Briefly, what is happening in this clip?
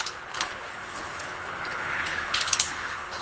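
Irregular small metal clicks and taps as a boom's clamshell clamp and upper bracket are fitted and shifted by hand on a chrome wakeboard-tower tube, with soft rubbing in between.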